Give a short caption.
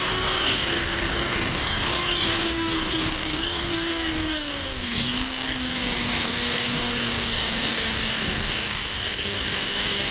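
Motorcycle engine pulling hard at high revs, its note climbing steadily with a couple of small steps.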